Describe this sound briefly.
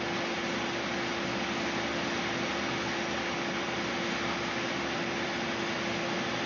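A 1954 Belliss & Morcom high-speed enclosed compound steam engine and its coupled generator running at speed, making a steady mechanical whirr with no distinct beat.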